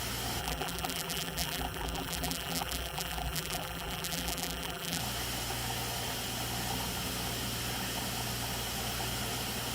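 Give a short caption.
Steady low electrical hum, with a few faint clicks from a folding knife being turned over in the hands.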